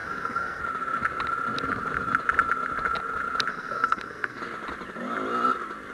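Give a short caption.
Two-stroke Kawasaki KX motocross bike engine running, lower for the first part.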